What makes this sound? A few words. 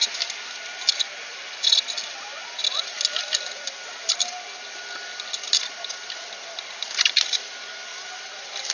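craft knife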